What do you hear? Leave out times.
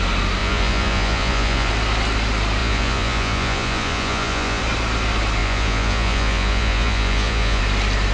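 Steady low drone of a car's engine and tyres, heard from inside the moving car.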